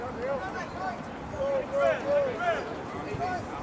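Several distant voices talking and calling out in short shouts over a steady background murmur, with no words clear enough to make out.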